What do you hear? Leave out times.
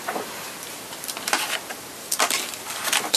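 Scattered clicks, taps and light clinks of small craft supplies (a small bottle and paper pieces) being picked up and set down on a work table.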